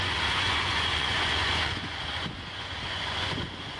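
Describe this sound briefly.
Loud, steady machinery noise.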